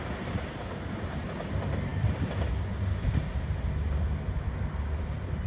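JR Shikoku 2700-series diesel limited express train running at a distance, a steady low rumble of engines and wheels that thins slightly as it moves away.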